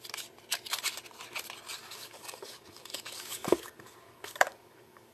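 Small cardboard nail-polish carton being handled and opened: scratchy rustling and scraping of the card, with two sharper clicks about a second apart past the middle.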